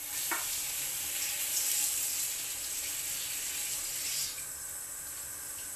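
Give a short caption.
Kitchen tap running into a stainless steel bowl of kale while hands rub and turn the wet leaves.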